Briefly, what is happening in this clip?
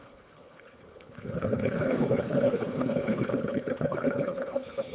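Scuba diver breathing through a regulator underwater.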